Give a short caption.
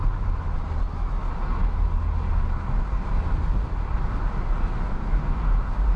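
Audi S5 engine heard from inside the cabin under full-throttle kickdown.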